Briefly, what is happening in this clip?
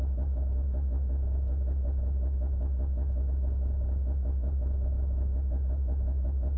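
Citroën C2 R2 rally car's 1.6-litre four-cylinder engine idling steadily with the car stationary, a deep, even rumble heard inside the cabin.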